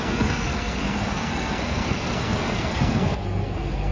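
Road traffic noise on a busy city street. About three seconds in it changes abruptly to the steady low rumble inside a Hong Kong MTR train car.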